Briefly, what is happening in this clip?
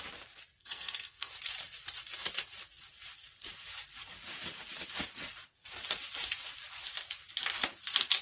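Clear plastic packaging being crinkled and torn open by hand, with sharp crackles.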